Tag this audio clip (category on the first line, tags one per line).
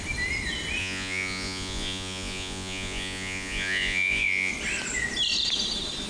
Soundscapes > Nature
phenological-recording
Dendrophone
sound-installation
alice-holt-forest
weather-data
natural-soundscape
field-recording
nature
data-to-sound
raspberry-pi
artistic-intervention